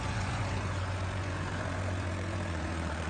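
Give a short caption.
Farmtrac 6055 PowerMaxx tractor's diesel engine running steadily at low revs, an even low drone.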